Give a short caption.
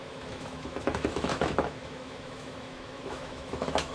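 A cat pawing into the holes of a round wooden cat toy, tapping and rattling it in three spells of quick clatter, over a faint steady hum.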